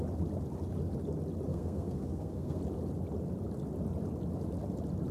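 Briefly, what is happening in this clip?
Underwater ambient noise on a coral reef: a steady low rumble with faint scattered clicks.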